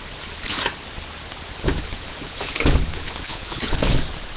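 Cardboard box being opened by hand: the lid scrapes and knocks as it is pulled off the box, with several sharp scrapes and taps, the loudest near the end.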